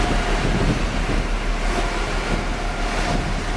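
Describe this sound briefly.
Wind rumbling on the microphone over the wash of heavy breaking surf, loud and steady.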